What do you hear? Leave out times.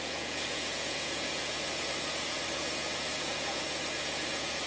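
Large sawmill band saw running steadily while a long wooden slab is fed through its blade.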